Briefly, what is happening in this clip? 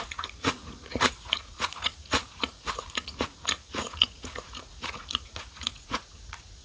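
Close-up mouth sounds of eating a club sandwich with crisp lettuce.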